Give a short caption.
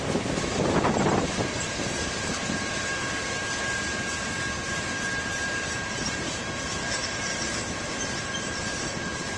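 Freight train cars rolling past close by: a continuous rumble of steel wheels on rail, with clacks and knocks over the rail joints and a thin steady squeal of wheels.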